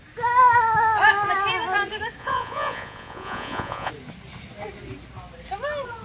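A young child's voice: a long, high-pitched wavering squeal about half a second in, lasting about two seconds, followed by a few short, quieter vocal sounds.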